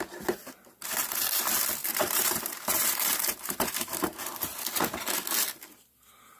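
Cardboard and plastic packaging of a Hot Wheels advent calendar crinkling and tearing as a toy is worked out of its compartment by hand, with sharp crackles throughout; it stops about five and a half seconds in.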